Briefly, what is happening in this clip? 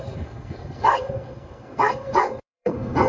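Labrador retriever barking repeatedly: about a dozen short, sharp barks at an uneven pace, some in quick pairs.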